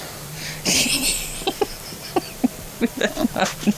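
A person laughing: a sudden burst of breath about a second in, then a run of short laughs, about three or four a second.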